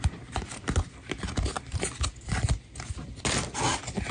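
Trading card packs and cards being handled: scattered light clicks and rustles of cardboard, with a louder crinkle of a pack wrapper being torn about three and a half seconds in.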